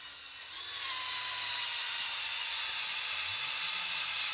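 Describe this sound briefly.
Metabo cordless drill boring a tap hole into a birch trunk to draw off its sap.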